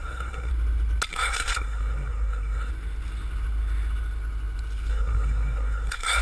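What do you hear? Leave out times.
Snowmobile engine running, its pitch rising and falling.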